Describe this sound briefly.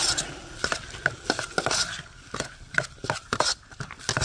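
Potatoes frying in a pan, a spatula scraping and clicking against the metal at an irregular pace as they are stirred, over a steady sizzle.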